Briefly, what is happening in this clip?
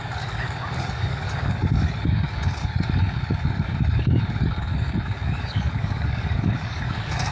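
John Deere 5105 tractor's three-cylinder diesel engine running under load while pulling a seed-drill cultivator.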